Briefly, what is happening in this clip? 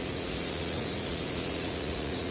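Gravity-feed compressed-air spray gun hissing steadily as it sprays clear coat, swelling and easing with each pass.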